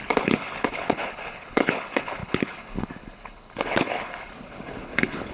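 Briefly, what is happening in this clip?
Fireworks going off.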